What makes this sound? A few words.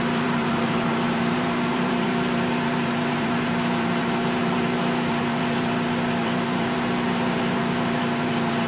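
lathe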